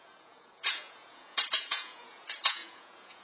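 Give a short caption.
A jay's beak tapping against a metal pan as it pecks out cat food.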